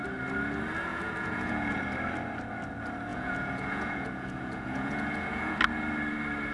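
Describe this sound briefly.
Off-road side-by-side buggy's engine running under varying throttle, its pitch rising and falling as it drives over a leaf-covered dirt trail.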